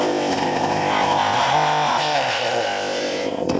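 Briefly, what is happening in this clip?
Chainsaw cutting through the branches of a felled tree.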